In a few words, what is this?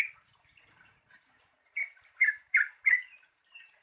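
bulbul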